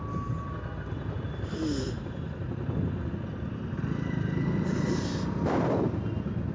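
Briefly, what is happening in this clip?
Traffic in a slow jam heard while riding a scooter through it: a steady rumble of idling and creeping vehicles, with a few short high tones.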